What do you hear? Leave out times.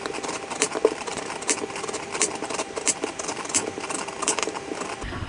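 Chef's knife slicing through an eggplant, each stroke knocking on a wooden cutting board.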